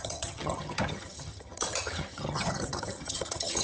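A pug making noises while a small hard ball rolls and knocks across a tile floor, with many sharp clicks.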